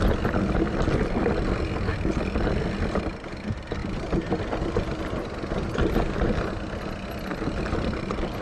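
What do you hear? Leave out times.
Santa Cruz Heckler electric mountain bike ridden fast down a rough natural dirt trail: tyres rumbling on the ground and the bike rattling and knocking over bumps.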